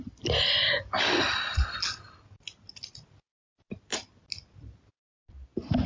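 Raw carrot being bitten and chewed close to a phone microphone: a loud crunching bite about half a second in, then a short stretch of chewing and scattered sharp crackles.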